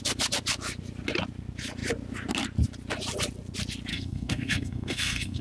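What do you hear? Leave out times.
Paper towel wiping leftover shaving cream off a smooth board: a faint, quick run of short rustling rubs.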